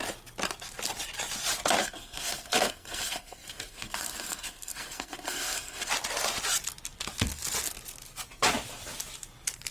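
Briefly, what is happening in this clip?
Topps Chrome Sapphire foil card-pack wrappers being torn open and crinkled by hand, with scattered sharp clicks and taps as the cards are handled and set down on the table.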